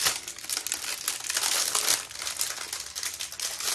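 Plastic wrapping crinkling as a plastic-wrapped roll of diamond-painting drill bags is handled, in irregular crackles.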